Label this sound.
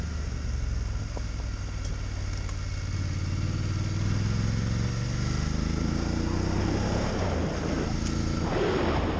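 motorcycle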